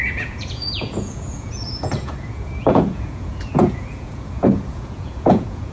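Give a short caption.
Stiletto heels knocking on wooden decking in uneven, spaced-out steps.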